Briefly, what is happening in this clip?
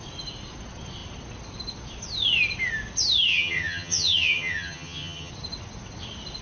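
Northern cardinal singing.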